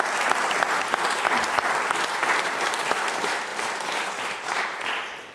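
Concert audience applauding, a dense patter of clapping that fades away near the end.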